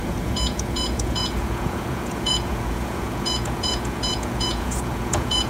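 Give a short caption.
Xerox ConnectKey multifunction printer's touchscreen giving a short, identical key-press beep for each tap as a user name and password are typed, about a dozen faint beeps at an uneven typing pace.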